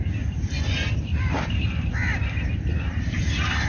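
Milk squirting in short hissing spurts into a steel pot as a cow is milked by hand. A crow caws once about two seconds in.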